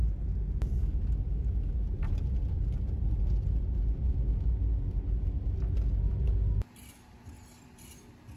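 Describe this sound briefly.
Car driving on a wet road in heavy rain, heard from inside the cabin: rain on the windshield and tyres hissing on the wet road over a heavy low road rumble.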